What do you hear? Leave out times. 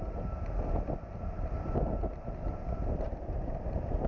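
Continuous heavy wind buffeting on the microphone of a motorcycle riding strapped to a flatbed tow truck at highway speed, over the low rumble of the truck and its tyres on the road.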